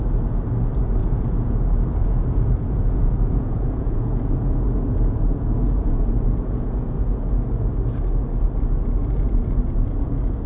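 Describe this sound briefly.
Steady low road and engine rumble heard inside the cabin of a moving car.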